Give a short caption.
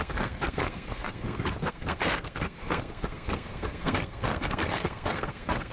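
Wind buffeting the microphone over a rapid, irregular clatter and knocking of steel wheels on rail joints as a long train of loaded open freight wagons passes close by.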